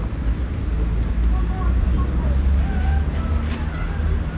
children shouting and playing at the main street in the early afternoon
project: :resonanzen - neanderland - soundmap nrw: social ambiences/ listen to the people - in & outdoor nearfield recordings, listen to the people
3 July 2008, 13:55